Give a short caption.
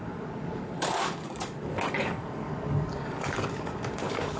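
Metal cutlery clinking and rattling as a spoon is fetched from a kitchen drawer: a string of short clatters.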